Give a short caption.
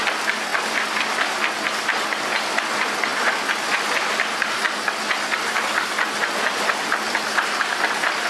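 Automatic sawmill board line running steadily: conveyor rollers and saw heads make a continuous mechanical clatter with a rapid, regular pulsing over a steady hum.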